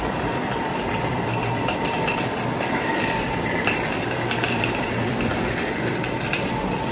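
Large-scale live-steam model train of Shay locomotives and freight cars rolling past on the layout: a steady hiss with light, scattered metallic clicks from the wheels on the track.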